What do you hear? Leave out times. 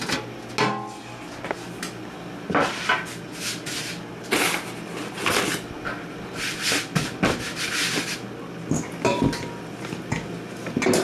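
Kitchen clatter: dishes, utensils and containers knocked and set down on a counter in a run of sharp, irregular knocks and clinks.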